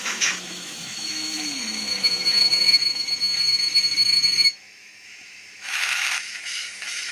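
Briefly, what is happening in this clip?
Steam locomotive sound: chuffing in a steady rhythm with hiss.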